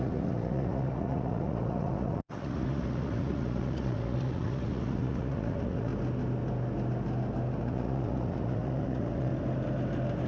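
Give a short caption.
Zero-turn riding mower's engine running steadily at mowing speed with the blades cutting grass, a constant low hum.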